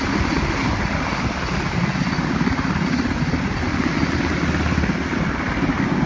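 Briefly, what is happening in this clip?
Military helicopter rotors and engines running, a loud, steady noise.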